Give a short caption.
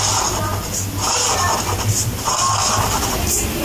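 Fine-tip pen dabbing a row of dots onto paper.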